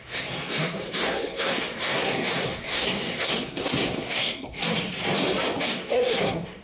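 Repeated scraping strokes by hand, uneven, about two a second, with a sharper, louder stroke near the end.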